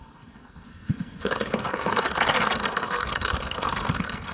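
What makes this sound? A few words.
model airplane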